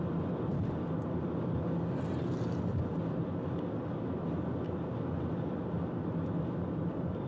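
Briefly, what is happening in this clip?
Road and wind noise of a car moving at highway speed, heard from inside the car, with a steady low engine and tyre hum.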